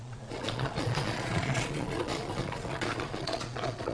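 Sizzix Big Shot die-cutting and embossing machine cranked by hand, its platform with an embossing folder and cutting pad rolling through the rollers. It makes a continuous run of small clicks and creaks.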